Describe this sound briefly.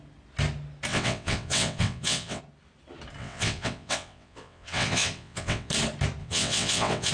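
Olympia SM2 manual portable typewriter being typed on: rapid clacking keystrokes in quick bursts separated by short pauses.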